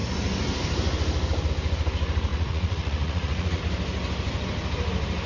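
Yamaha NMAX scooter's single-cylinder engine idling with a steady, rapid low pulsing.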